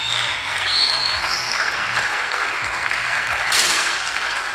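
Steady background hubbub of a shooting hall with the audience murmuring quietly. About three and a half seconds in, a sudden high hiss lasts about a second.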